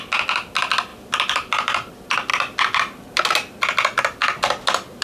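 Keys being pressed on an E-YOOSO Z737 mechanical keyboard fitted with aftermarket 3-pin Jelly Yellow linear switches: short, sharp keystrokes in quick irregular runs of a few at a time, with brief pauses between runs.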